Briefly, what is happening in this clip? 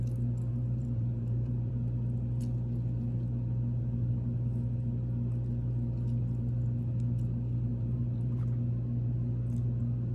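A steady low hum, with soft chewing and small clicks as a sandwich is eaten.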